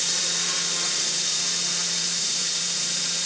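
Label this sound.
drone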